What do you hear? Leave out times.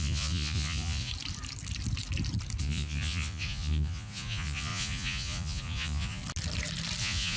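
Fish frying in oil in a frying pan: a steady sizzle with many small crackles and pops.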